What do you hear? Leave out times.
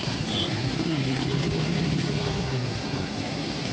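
Street traffic: scooters and cars passing on a wet road, a steady wash of engine and tyre noise with a few short horn beeps.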